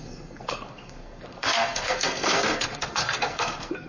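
Kitchen clatter on a film soundtrack: a dense run of quick clicks and knocks of utensils and crockery, starting about one and a half seconds in, with a few softer clicks before.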